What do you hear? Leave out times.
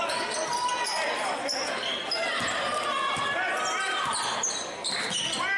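Echoing sound of a basketball game in a gymnasium: players and spectators calling out over one another, with a basketball dribbled on the hardwood floor.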